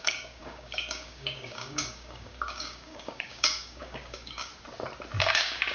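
A person gulping and swallowing a drink from a cup, with short wet clicks of the mouth and throat. About five seconds in comes a louder, breathy noise that lasts to the end.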